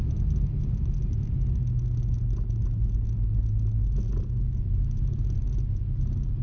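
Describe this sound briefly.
Honda ADV160 scooter's single-cylinder engine running steadily while riding, a continuous low rumble.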